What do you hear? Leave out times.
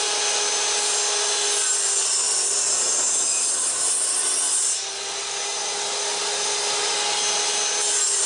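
Metabo sliding miter saw running while its blade is brought down into a round wooden disc again and again, cutting a series of radial slots.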